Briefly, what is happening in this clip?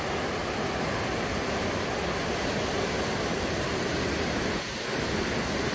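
Rough storm surf breaking and washing up a sandy beach.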